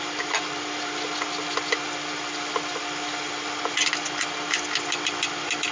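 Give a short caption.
Kitchen knife slicing a carrot into rounds on a plastic cutting board.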